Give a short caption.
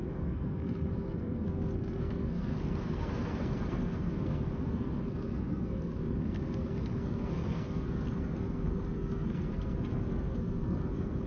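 Steady low engine drone with a constant hum, holding the same level throughout.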